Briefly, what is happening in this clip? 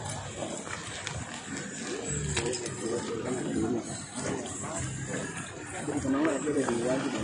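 Indistinct background talk from people nearby, faint and coming and going, with no clear words.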